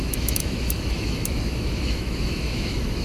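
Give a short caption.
Wind buffeting the microphone, over the steady whir of a Ryobi Smurf 1000 spinning reel being cranked to retrieve a hooked squid.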